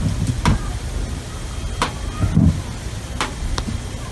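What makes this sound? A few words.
ticking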